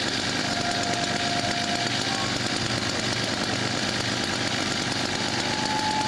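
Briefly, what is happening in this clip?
A small engine running steadily at an even speed, loud and unbroken, like the power unit of rescue equipment.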